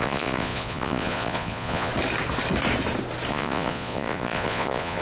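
Stacked plastic cups being handled and pulled apart: irregular light plastic clicks and rustling.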